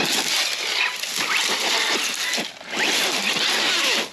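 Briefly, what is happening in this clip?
Arrma Outcast 4S brushless RC monster truck driving over gravel and dry brush: its motor whine rises and falls with the throttle in short bursts, over a continuous crackle of tyres on dirt and weeds.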